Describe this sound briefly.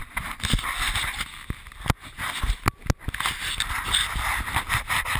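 Rubbing, rustling and repeated knocks of a handheld action camera being moved about and brushed by a glove.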